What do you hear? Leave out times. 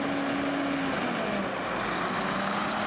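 Heavy trucks driving past and pulling away, their diesel engines climbing in pitch and dropping at each gear change.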